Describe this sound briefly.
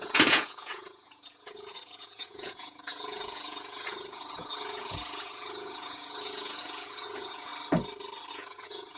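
Compressor pump running steadily with an even, repeating pulse as it holds vacuum on a wing layup in a vacuum bag.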